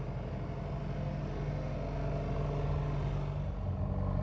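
Diesel engine of a JCB backhoe loader running steadily with a low drone, its note shifting a little near the end.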